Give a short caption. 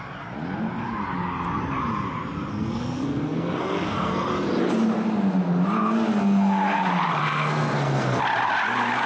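Mitsubishi Lancer Evo V's turbocharged four-cylinder engine revving up and falling back over and over as it is driven hard through tight turns.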